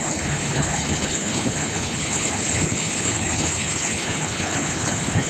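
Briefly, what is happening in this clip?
Steady rumble and hiss of road traffic, unbroken and without distinct events.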